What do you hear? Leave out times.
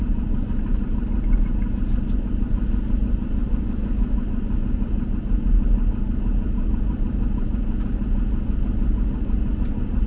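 Steady low rumble of a vehicle driving in city traffic.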